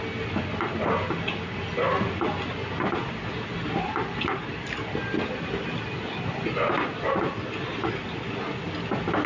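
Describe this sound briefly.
Eating fried pork chop and rice by hand: chewing and lip smacks, with fingers pressing rice and tearing meat on a plate, as scattered short smacks and clicks over a steady background noise.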